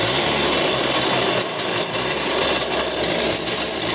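TVS XL Super moped's added indicator buzzer beeping as the turn-signal switch is on: a high, thin beep comes on about one and a half seconds in and sounds in stretches of about a second with short breaks. Under it the moped's small engine is running.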